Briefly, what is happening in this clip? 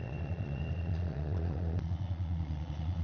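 Honda motor scooter engine idling steadily, with an even low rumble.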